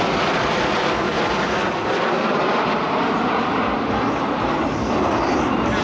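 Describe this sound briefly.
F-15 Eagle fighter jets flying over in formation, their Pratt & Whitney F100 turbofan engines giving a loud, steady roar.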